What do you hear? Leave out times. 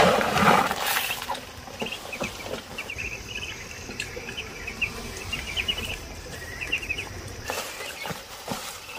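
Animal calls outdoors.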